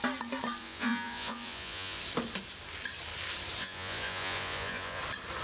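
Metal spatula scraping and clanking against a wok as shredded cabbage is stir-fried in lard, the clanks ringing briefly in the first second and a half. After that the hot fat gives a steady sizzle, with a few single knocks of the spatula.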